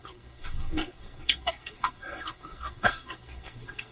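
Eating sounds: chewing and scattered light clicks of chopsticks and a spoon against bowls, with one fuller mouth sound just under a second in.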